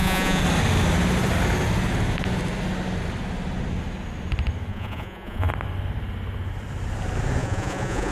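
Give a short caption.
Street traffic.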